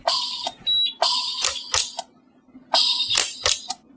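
Sunstone Orion pulse arc welder firing on a nickel alloy strip: three short bursts of hiss with a faint tone, each ending in one or two sharp snaps of the weld pulse.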